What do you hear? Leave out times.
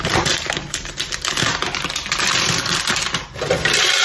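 Dry macaroni pasta poured from a plastic packet into a glass storage jar: a rapid rattle of pieces clicking onto the glass, with the packet crinkling.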